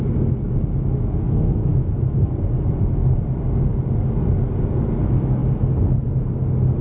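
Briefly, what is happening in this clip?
Ford Mustang EcoBoost's turbocharged four-cylinder engine and road rumble heard from inside the cabin while driving at speed, a steady low drone. The engine note rises and falls now and then as the revs change.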